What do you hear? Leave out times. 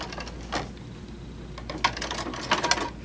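Domestic sewing machine stitching a seam across fabric pieces.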